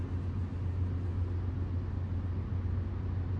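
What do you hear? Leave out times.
Heavy diesel engines running with a steady, unbroken low drone.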